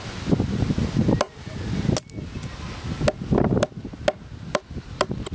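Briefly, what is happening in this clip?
Axe chopping into an upright sweet chestnut log, splitting wood away down to a saw cut to shape a mallet handle.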